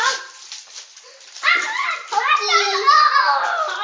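A young child's high-pitched, excited voice, a drawn-out wordless call or squeal lasting the second half, with brief crinkles of foil blind-bag wrappers in the first second.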